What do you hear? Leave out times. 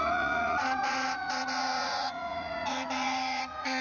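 Several fire truck sirens wailing at once, rising and falling out of step as the trucks pass one after another.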